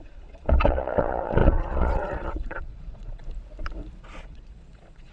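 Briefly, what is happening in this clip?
Underwater camera audio as a speared fish is grabbed by hand: muffled sloshing and knocks against the camera housing.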